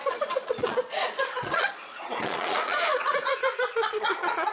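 High-pitched, rapid laughter, in quick repeated bursts several times a second, with a few sharp slaps or thumps in the first half.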